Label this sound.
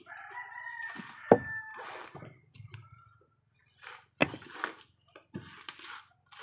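rooster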